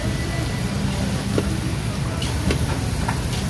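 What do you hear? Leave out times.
Cabbage and meat stir-frying in a large wok: steady sizzling, with short clinks and scrapes of the cook's utensil against the pan now and then.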